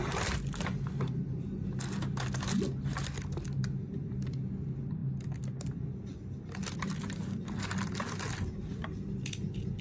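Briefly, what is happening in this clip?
Cardboard box and clear plastic tray of die-cast toy cars being handled, rustling and crinkling in several bursts, with small clicks and clinks of the metal cars against the plastic.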